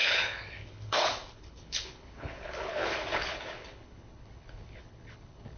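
A loud breathy sigh, then two sharp knocks and a stretch of rustling handling noise.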